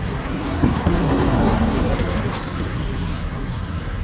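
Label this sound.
birds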